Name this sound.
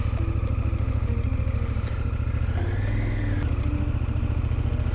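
motorcycle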